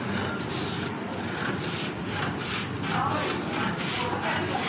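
Long-bladed tailor's scissors cutting through a large sheet of pattern paper: a steady run of repeated snips, about two a second, with the paper sliding and rustling.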